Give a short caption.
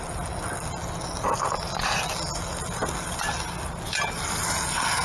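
A wood campfire burning quietly, with a few scattered sharp pops and crackles.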